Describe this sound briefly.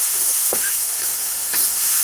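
Rendang spice paste frying in oil in a metal wok, sizzling steadily, while a metal spatula stirs and scrapes it against the pan with irregular clicks and knocks.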